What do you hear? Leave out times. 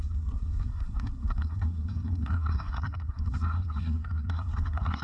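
Steady low rumble of a BMW M5 being driven, engine and road noise heard from inside the cabin.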